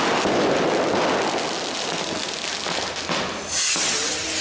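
Massed fireworks going off at once: a continuous run of firecracker bangs and crackling, with rockets bursting. It dips slightly, then comes back loud again about four seconds in.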